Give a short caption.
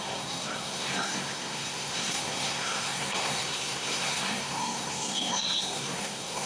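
Forest ambience: a steady outdoor background hiss with scattered short, high bird chirps.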